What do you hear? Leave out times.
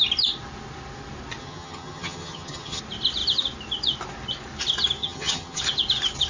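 Newly hatched chicks peeping: rapid runs of short, high, falling cheeps.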